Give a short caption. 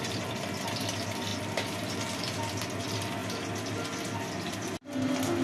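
Hot oil sizzling around a salmon head frying in a wok: a steady hiss with small crackling pops.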